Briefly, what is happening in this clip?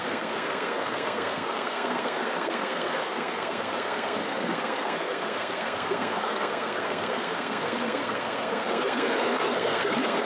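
Stream water running steadily, a dense rushing noise.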